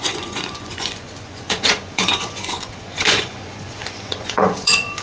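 Glass bowl clinking and knocking as Oreo biscuits are picked out of it by hand and dropped into a plastic zip-lock bag: about half a dozen sharp clinks, the one near the end ringing briefly.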